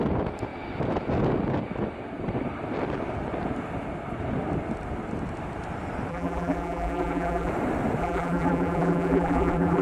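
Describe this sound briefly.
Airbus A320 jet engines at takeoff thrust during the takeoff roll, a loud steady jet noise.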